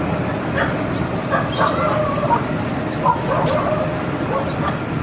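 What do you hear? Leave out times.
Steady rumble of a jet airliner on the runway, with a series of short, yelping animal calls over it.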